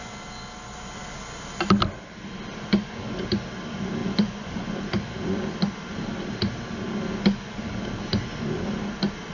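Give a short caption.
A surface grinder running, its wheel spinning with a steady hum while it is lowered by hand toward the part on the magnetic chuck to touch off.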